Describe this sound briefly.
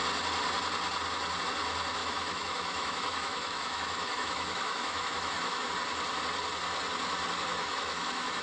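Milling machine running with an end mill cutting a circular recess into the face of a metal flywheel blank: a steady machining whir with a held mid-pitched tone over a low hum.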